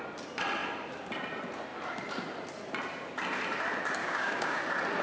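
Large crowd of students cheering and shrieking in short bursts, building to continuous cheering about three seconds in, echoing in a gymnasium, with a few sharp knocks.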